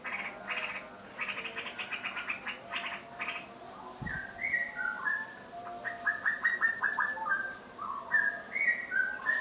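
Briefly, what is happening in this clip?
Sooty-headed bulbul held in the hand calling.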